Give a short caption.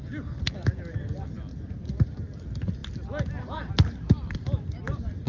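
Beach volleyball play: sharp slaps of hands and forearms striking the ball, heard as many irregular impacts. Underneath is a steady hubbub of people talking and a low rumble.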